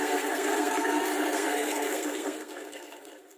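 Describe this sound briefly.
Thin streams of water falling from a plastic cup punched with holes into a basin of water, a steady splashing patter made as a homemade rain sound.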